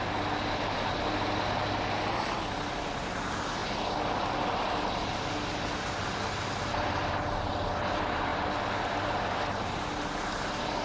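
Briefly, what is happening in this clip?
London Overground Class 172 Turbostar diesel multiple unit running, a steady hum from its underfloor diesel engine and transmission over wheel and rail noise.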